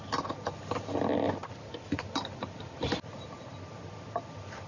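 Light plastic clicks and knocks of wick-centering holders being fitted onto the rims of candle jars, with a brief rustle about a second in.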